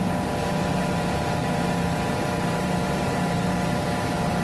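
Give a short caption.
Jaguar rotary screw air compressor running: a steady motor hum with several whining tones above it. The low hum wavers in level.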